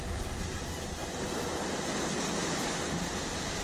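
Ocean surf breaking on a sandy beach and against the rocks: a steady rushing wash with a low rumble underneath.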